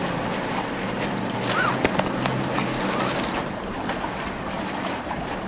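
Harbour ambience: wind, and water sloshing and lapping around moored sailboats, with a single sharp click about two seconds in.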